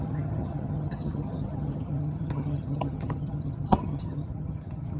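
A tennis racket hitting the ball: one sharp, ringing pop about three and a half seconds in, with fainter ball pops a second before and near the end, over a steady low background rumble.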